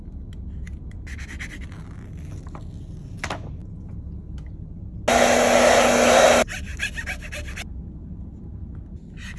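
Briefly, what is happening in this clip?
Adhesive frame-protection film being fitted to a mountain bike frame: on and off scratchy rubbing of a felt-edged squeegee pressing the film down, and the rustle of backing paper being peeled.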